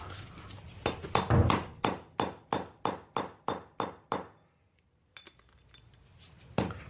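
Mallet striking a seal-driver tool, driving the outer seal into a wheel hub: a steady run of about a dozen sharp metallic strikes, roughly three a second, then a pause and four more strikes near the end.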